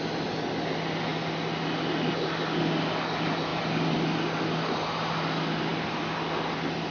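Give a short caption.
Sun Joe SPX-9009-PRO electric pressure washer running, its motor humming steadily under the hiss of a water jet blasting grease off a metal kitchen exhaust hood filter.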